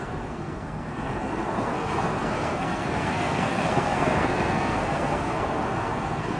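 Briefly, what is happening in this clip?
Surf washing onto a beach.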